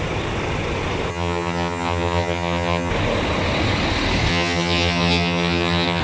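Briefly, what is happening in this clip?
Heavy trucks' diesel engines running as a slow convoy moves past.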